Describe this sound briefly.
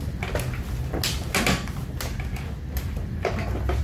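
Handling noise as the felt pipe liner and plastic tarp are moved on the floor: scattered rustles and clicks.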